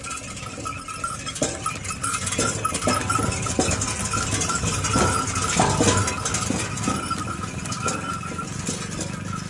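A bullock cart drawn by two bullocks passing close, with its bells ringing steadily and the wooden-spoked wheels clattering and knocking on the road. It is loudest as the cart goes by at mid-passage.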